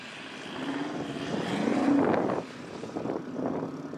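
A large engine revving. Its note climbs for about a second and a half, then drops off sharply just past the middle and settles back to a steadier run.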